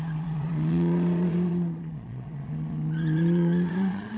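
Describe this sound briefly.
Holden VT Commodore V6 engine revving hard and falling back in repeated swells during a burnout. The spinning rear tyres keep up a constant scrubbing hiss with a squeal that rises at times.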